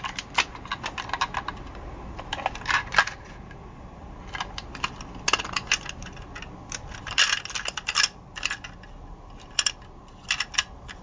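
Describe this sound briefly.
Small plastic toy ambulances being handled: scattered clicks, taps and rattles of plastic parts and doors knocking together.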